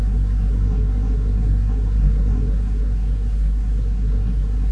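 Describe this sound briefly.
Steady electrical mains hum on the recording: a low, unchanging drone with fainter higher tones stacked above it.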